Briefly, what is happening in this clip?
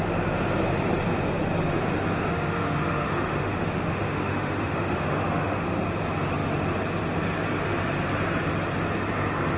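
Steady ambient rumble and hiss with a low hum underneath.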